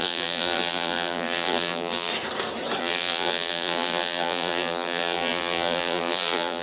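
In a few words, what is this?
vacuum cleaner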